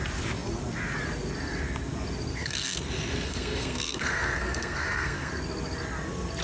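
Short harsh bird calls, several in a row, with two brief scratchy noises in the middle, over faint outdoor background with a thin steady high tone.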